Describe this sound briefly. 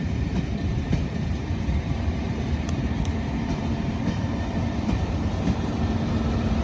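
Passenger coaches of a departing train rolling past on jointed track, with a steady rumble and wheels clicking over the rail joints.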